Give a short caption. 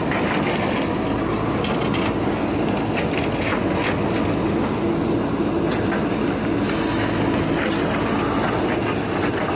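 JCB backhoe loader's diesel engine running steadily under load as the backhoe bucket digs into broken stone, with scattered knocks and clatters of rock against the steel bucket.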